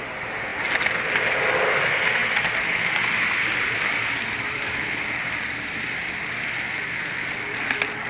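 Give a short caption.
HO scale model train running along the track.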